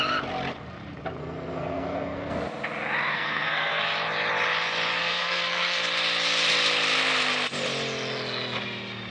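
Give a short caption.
Chevy S-10's turbocharged 403-cubic-inch LS V8 at full throttle on a half-mile pass, revs climbing and dropping again and again as it shifts, with the tires spinning.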